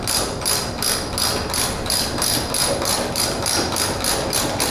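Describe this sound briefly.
Socket ratchet wrench clicking as it is worked back and forth on a bolt.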